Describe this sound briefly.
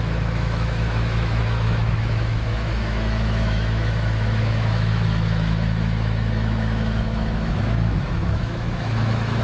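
Diesel engines of a small Komatsu D20A crawler bulldozer and a dump truck running steadily at low revs.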